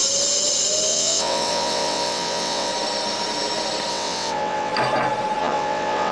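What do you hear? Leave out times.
TIG welding arc tacking steel sprockets: a steady whine with a high hiss that drops out and returns, shifting in pitch a few times. A few sharp clicks come in between.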